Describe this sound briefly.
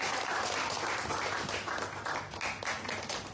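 Audience applauding to welcome performers onto a small stage.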